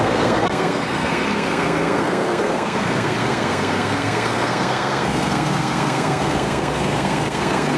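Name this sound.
traffic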